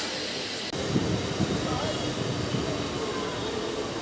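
Electric local train running alongside a station platform: a steady rumble and rattle of the coaches and wheels on the rails, growing louder about a second in.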